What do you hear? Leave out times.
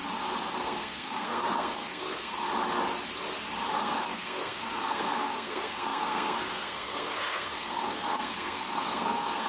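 Compressed-air paint spray gun (gravity-feed cup on top) hissing steadily while spraying base coat.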